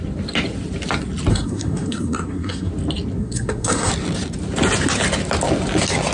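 Close-up chewing of a bite of crispy fried chicken sandwich: crunches and mouth sounds. They get busier from about halfway, and near the end a paper sandwich bag rustles.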